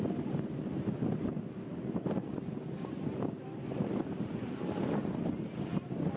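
Wind buffeting the microphone aboard a fishing boat under way at sea, gusting unevenly. The boat's engine runs steadily beneath it, with the rush of waves against the hull.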